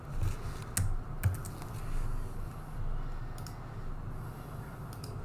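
Typing on a computer keyboard: scattered key clicks in short runs, with pauses between them.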